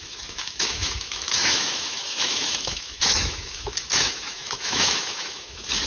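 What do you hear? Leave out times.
Leaves, twigs and dry leaf litter rustling and brushing in many irregular bursts, with sharp snaps, as a person pushes on foot through dense undergrowth.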